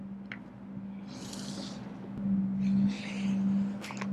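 Unboxing handling of an iPad Pro: the device is slid out of its box and its protective plastic film is peeled off, giving two short crackling rustles with a few light taps. A steady low hum runs underneath.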